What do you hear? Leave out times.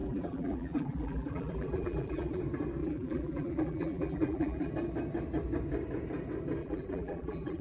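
Scania R tractor unit's diesel engine idling, a fast, even pulsing.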